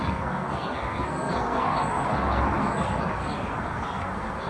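Outdoor ambience: a steady background hiss with a small bird chirping repeatedly, about two or three short high chirps a second.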